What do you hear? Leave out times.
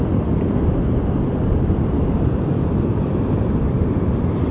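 Steady rushing noise of a fast-flowing river riffle, mixed with wind on the microphone.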